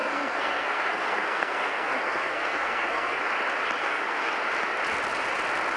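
Audience applauding steadily, a dense, even clapping that holds at one level throughout.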